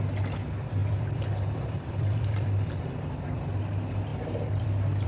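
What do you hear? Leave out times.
Water running steadily into a pig's lung through its windpipe in a sink, filling and swelling the lung as it is washed, with a steady low hum. A few faint drips.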